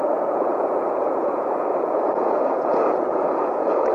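River water flowing steadily, with two brief rustling sounds about two and a half and three and a half seconds in.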